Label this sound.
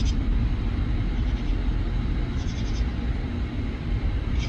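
insects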